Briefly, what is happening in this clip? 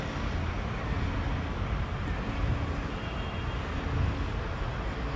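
Steady rumble of distant road traffic.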